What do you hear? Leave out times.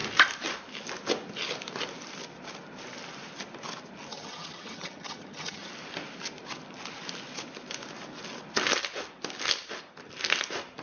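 Pink glitter slime, freshly re-thickened, being kneaded, squashed and stretched by hand.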